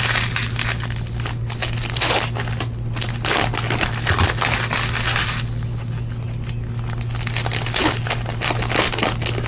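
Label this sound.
card pack wrapper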